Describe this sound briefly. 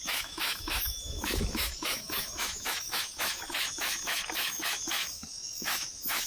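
A plastic hand trigger sprayer squirting over and over in quick runs of short hissing spurts, with brief pauses, as plant leaves are sprayed against leaf-eating pests. Insects trill steadily underneath.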